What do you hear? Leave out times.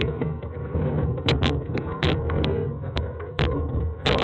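Rubbing and repeated knocks from a sewer inspection camera's push cable being fed down a lateral sewer line, the camera head bumping along the pipe.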